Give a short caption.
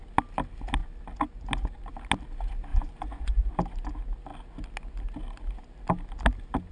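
Mountain bike rattling over a rough forest trail.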